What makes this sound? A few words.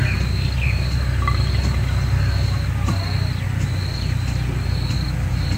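insect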